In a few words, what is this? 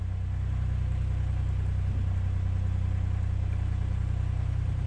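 boat engine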